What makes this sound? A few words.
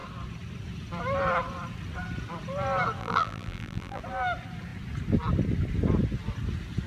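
goose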